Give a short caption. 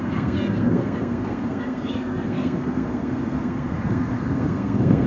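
Jet engines of a Boeing 777-300ER spooling up to takeoff thrust, as the airliner accelerates down the runway.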